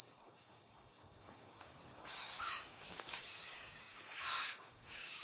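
Loud, steady, high-pitched insect chorus droning without a break.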